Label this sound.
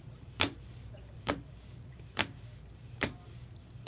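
clicking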